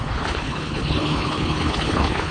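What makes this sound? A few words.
motorcycle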